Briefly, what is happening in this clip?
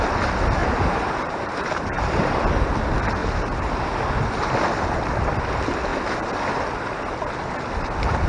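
Strong wind buffeting the microphone in gusts.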